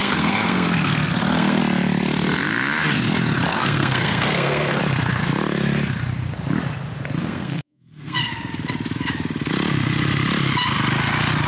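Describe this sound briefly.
Off-road dirt bike engines revving as several riders pass in turn, pitch rising and falling with the throttle.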